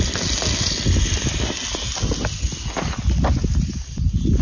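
Sausages sizzling on a portable camp grill, a steady hiss, with short low rumbles throughout.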